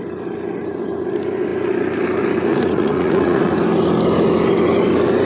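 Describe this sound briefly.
A 1/10-scale RC crawler truck driving over dry leaf litter.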